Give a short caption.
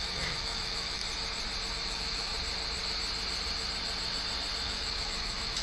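Portabee 3D printer's extruder head running while it pushes filament out of the hotend nozzle: a steady high-pitched whine over a faint hiss.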